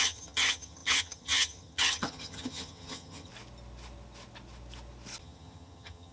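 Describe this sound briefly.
Seasoning being dispensed from a hand-held spice dispenser over a bowl of food.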